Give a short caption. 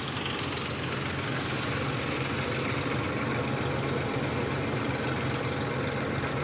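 Massey Ferguson 241 DI tractor's three-cylinder diesel engine running steadily at a fixed speed while it drives a groundnut thresher, with the thresher's dense running noise mixed in. It grows a little louder.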